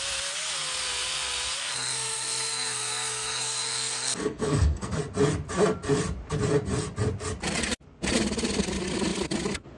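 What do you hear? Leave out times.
Angle grinder with a flap disc grinding a cast scrap-metal axe head held in a vise: a steady high motor whine over a grinding hiss, the pitch dipping and wavering as the disc bites.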